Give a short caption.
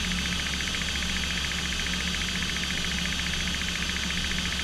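Steady drone of an aircraft's engines heard from inside the cockpit: a constant low hum with several steady higher tones over it, unchanging throughout.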